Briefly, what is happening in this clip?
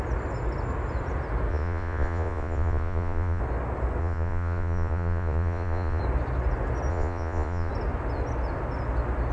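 Steady open-air background noise with a low rumble, of wind or distant traffic, and faint short bird chirps now and then.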